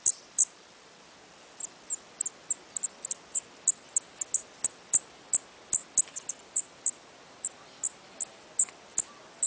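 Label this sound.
bird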